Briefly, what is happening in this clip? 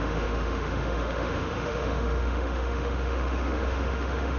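Heavy diesel engines of asphalt-paving machinery running steadily.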